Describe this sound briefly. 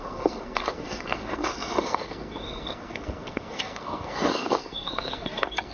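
Eating at the table: chewing and slurping soup from a porcelain bowl, with many small clicks of chopsticks against the bowl.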